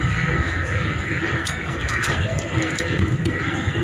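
Birds calling in the background, with a few light clicks.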